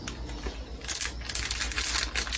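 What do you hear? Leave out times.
A small plastic bag of pipe tobacco crinkling and rustling as it is handled, in two long spells of rapid crackles, over a low steady hum.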